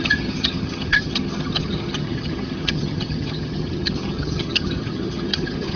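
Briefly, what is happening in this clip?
Close-miked eating sounds of someone chewing grilled mackerel.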